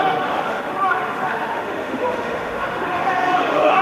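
Men's voices from the ringside crowd, talking and calling out, steady throughout.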